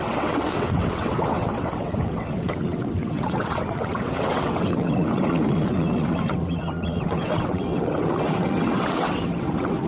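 Water rushing and splashing along the hull of a small melonseed sailing skiff under way, swelling and easing every few seconds as waves pass.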